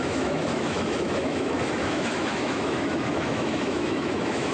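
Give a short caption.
Freight train of boxcars rolling past at close range, a loud steady rumble of wheels on rail.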